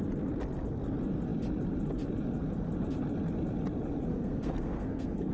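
Steady rush of wind buffeting the handlebar camera's microphone as a road bike coasts downhill on asphalt, with scattered faint ticks.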